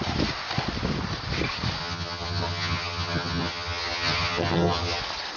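Wind buffeting the microphone in irregular low gusts over a steady hiss, with one stronger gust a little before the end.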